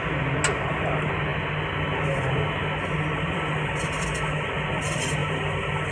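Fiber laser marking machine running as it engraves lettering onto a black cylinder: a steady low hum, with four short spells of high hiss during the marking.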